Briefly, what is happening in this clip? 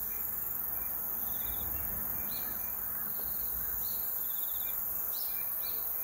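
Rural outdoor ambience.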